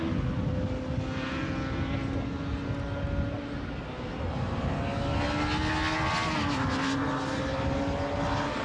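Production racing motorcycles at high revs as they pass, several engines sounding at once. The sound fades to its lowest about three and a half seconds in, then builds again as more bikes come by.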